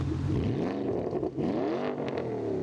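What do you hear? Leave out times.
Car engines revved hard, one clip after another.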